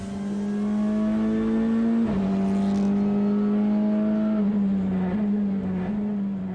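Honda Civic Type R TCR race car's turbocharged four-cylinder engine running hard at high revs. The loud, steady engine note steps down in pitch a few times and fades near the end.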